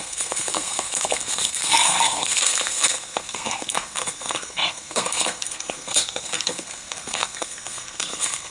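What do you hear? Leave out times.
A terrier biting and tearing at gift wrapping paper around a chew bone: continuous crinkling and tearing of paper with many small crackles.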